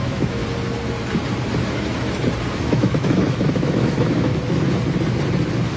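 Fireworks display with many shells bursting in quick succession: a steady low rumble of overlapping booms, thickest around the middle.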